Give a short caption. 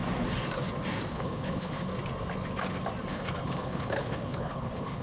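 Light handling sounds of a mesh bug screen being pressed onto adhesive Velcro strips around a door frame.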